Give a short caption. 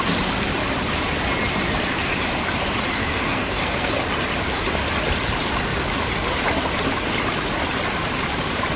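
Small woodland stream trickling steadily over stones and fallen branches.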